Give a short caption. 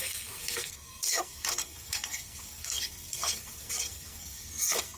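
Vegetables sizzling in hot oil in a kadhai while a spoon stirs and scrapes them.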